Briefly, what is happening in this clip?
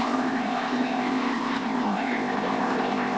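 Several Legend race cars' Yamaha motorcycle engines running at high revs together, their overlapping pitches rising and falling as the cars lap the oval.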